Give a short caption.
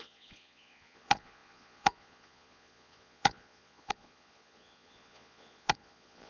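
Mutton being chopped with a blade on a wooden chopping block. A quick run of knocks and clatter comes first.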